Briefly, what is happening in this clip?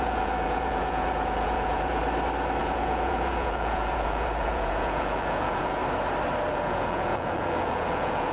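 Rear-load garbage truck's engine running steadily as the truck reverses slowly, heard from the cab.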